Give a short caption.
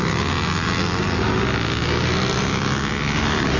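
Sport motorcycle engine running on the move, heard from on the bike, its pitch rising and falling repeatedly as the rider opens and closes the throttle.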